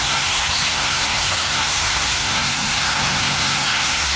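Chicken wings deep-frying in hot oil, a steady sizzle.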